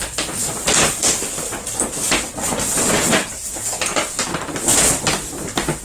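Brown paper shopping bag rustling and crinkling as hands lift it and rummage inside, in irregular crackles and swishes.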